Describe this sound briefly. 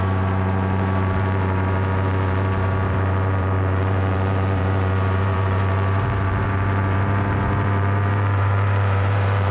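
Paramotor engine and propeller running at a steady cruising throttle, one constant droning tone.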